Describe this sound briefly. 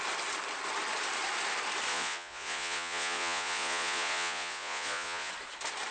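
Crumpled brown kraft packing paper crinkling and rustling loudly as it is pulled out of a cardboard shipping box by the handful, with a few brief pauses.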